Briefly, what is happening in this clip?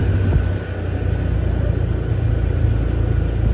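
Honda scooter being ridden: a steady low rumble of its engine and road noise with wind on the microphone.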